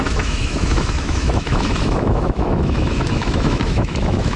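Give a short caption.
Wind noise on a chest-mounted action camera during a mountain-bike descent on a Kona Process 153, with the tyres rolling over dirt and many short rattles and knocks from the bike over bumps.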